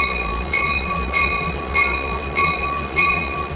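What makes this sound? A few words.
locomotive bell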